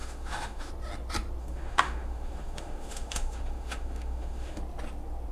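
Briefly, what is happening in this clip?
Small kitchen knife peeling an apple by hand: many short scraping and cutting sounds as the blade works through the skin, over a steady low hum.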